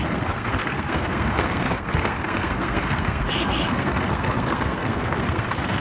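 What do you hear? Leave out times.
Steady rush of wind over the microphone of a moving Honda CBR motorcycle, a dense roar of air and road noise with no clear engine note. Short high double chirps sound faintly a few times.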